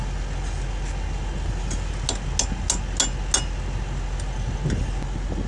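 Five quick metallic hammer taps on the tanker's steel axle hub, about three a second, each with a bright ring. Under them is a steady low engine hum.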